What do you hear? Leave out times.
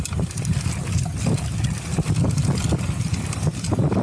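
Pivot Phoenix carbon downhill mountain bike rolling fast down a gravel track. Wind buffets the action-camera microphone as a heavy rumble, with tyres crunching on gravel and the bike rattling and knocking over bumps.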